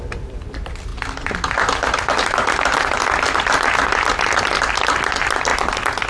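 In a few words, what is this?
applause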